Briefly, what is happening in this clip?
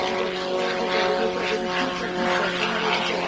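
Single-engine aerobatic propeller plane in flight, its engine and propeller giving a steady droning tone.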